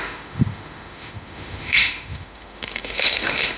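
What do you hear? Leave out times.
Irregular light clicks and knocks.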